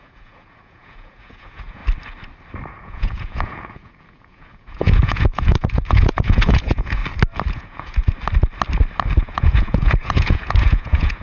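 Dog-mounted GoPro knocking and jostling as the dog breaks into a run about four and a half seconds in: rapid, irregular thumps from its strides and the shaking mount. Before that there are only a few light knocks.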